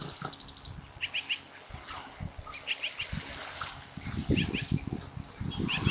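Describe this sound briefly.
Osprey chirping in several quick series of short, high whistled notes.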